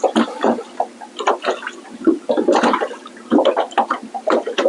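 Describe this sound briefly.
Small waves lapping and slapping irregularly against a boat's hull.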